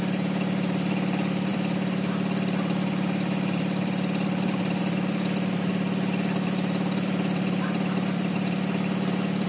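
Garden tractor engine running steadily at a constant speed, with no change in pitch.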